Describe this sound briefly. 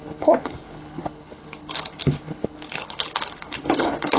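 Hands handling plastic marker pens and paper on a wooden desk. There are a couple of light clicks.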